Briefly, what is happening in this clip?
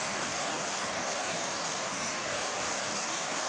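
Steady, even rushing noise of water, without breaks or separate splashes.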